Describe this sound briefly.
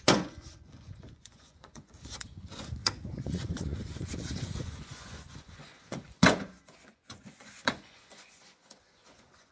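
The brake light unit being pulled loose from the tailgate by hand: five or so sharp knocks spread apart.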